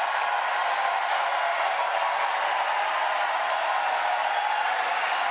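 Debate audience noise: a steady wash of crowd sound, taken for applause and cheering, loud enough to cover the moderator's voice.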